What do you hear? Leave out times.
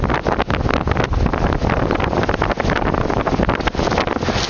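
Wind buffeting the microphone over the steady low drone of a motor tender's engine.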